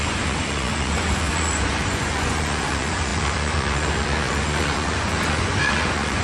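Steady low rumble of distant city traffic, even and unbroken.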